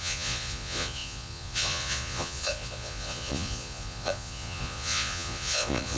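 Silicone spatula mixing sugar and coconut oil in a glass bowl: quiet scraping with a handful of sharp clicks where the spatula knocks against the glass.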